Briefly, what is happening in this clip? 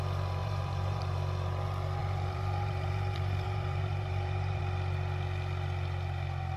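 Massey Ferguson 260 tractor's turbo diesel engine running steadily under load, pulling a 16-disc harrow through wet soil.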